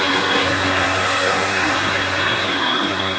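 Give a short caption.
Hoover upright vacuum cleaner running steadily on carpet, a loud motor whine and rush of air with a low hum that swells and dips as it is worked over the floor.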